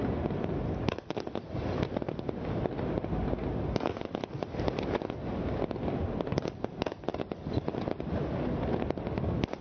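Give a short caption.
Large aerial fireworks display.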